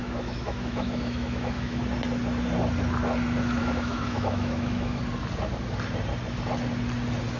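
A steady low mechanical rumble with a constant hum, and one sharp click a little over one and a half seconds in.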